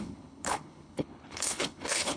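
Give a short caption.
Slime being squeezed and pressed by hand, giving runs of sharp crackles and pops.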